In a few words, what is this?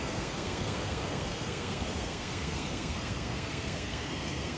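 waterfall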